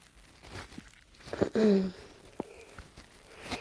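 Soft rustling and crinkling from body and clothing movement as clasped hands circle at the wrists, with one short hummed voice sound about two seconds in.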